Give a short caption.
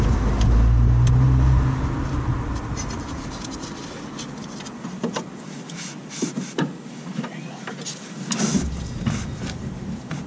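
A car drives past.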